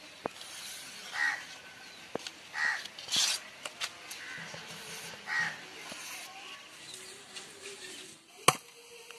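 Crows cawing several times in the first half, then three sharp knocks about a second apart near the end.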